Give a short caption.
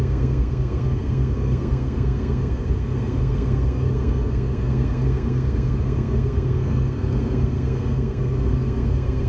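Steady cabin noise of an aircraft in flight: a loud, even, low drone of engines and airflow that does not change.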